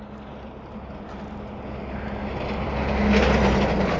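A truck coming up the road and passing close by, its engine and tyre noise growing steadily louder to a peak near the end.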